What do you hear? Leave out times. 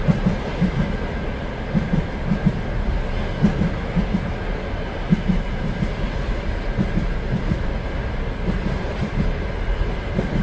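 A train running on the rails.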